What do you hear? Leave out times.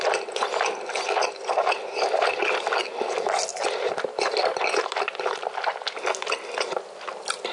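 Close-miked chewing of a mouthful of spicy Korean ramen noodles and cheesy grilled chicken: a dense, continuous run of small wet mouth clicks.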